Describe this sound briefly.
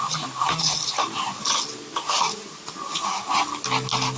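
Close handling noise of a plastic fashion doll and its small accessories: irregular soft clicks, taps and crackles as fingers adjust the doll and fit a small plastic piece to its dress.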